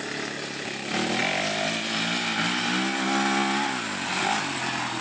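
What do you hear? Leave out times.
Honda TRX400EX quad's single-cylinder four-stroke engine being ridden hard, revving up and dropping back again and again as the throttle is worked.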